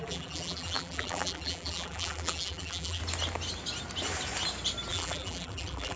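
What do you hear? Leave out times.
Small birds chirping and twittering in the background.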